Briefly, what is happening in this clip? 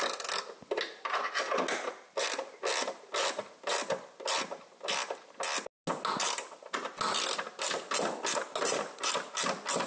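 Hand ratcheting wrench clicking as it is swung back and forth, turning a ground bolt into a sheet-metal bracket.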